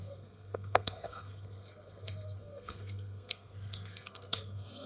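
Scattered sharp plastic clicks and taps as a smartwatch and its magnetic charging cable are handled and the charger is fitted to the back of the watch, over a low steady hum.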